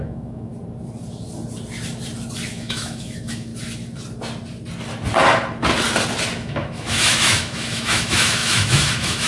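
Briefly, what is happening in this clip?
Kitchen handling sounds.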